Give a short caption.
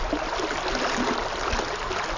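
Brook water rushing steadily over the pool.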